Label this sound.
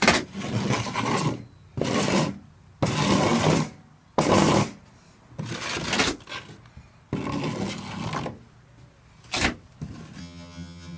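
trowel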